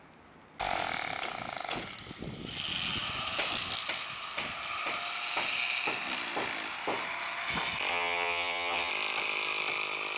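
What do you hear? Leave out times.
An electric power tool running, with repeated irregular knocks over a high steady whine.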